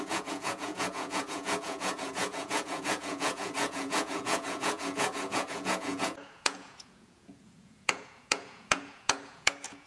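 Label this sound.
hand saw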